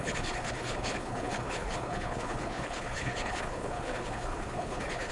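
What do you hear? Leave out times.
Marker tip rubbing on paper in faint, quick, short colouring strokes. The strokes come in three runs with brief pauses between them.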